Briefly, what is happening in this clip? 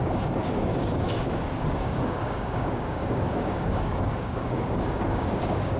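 Tram running along the track with a steady low rumble from wheels on rail.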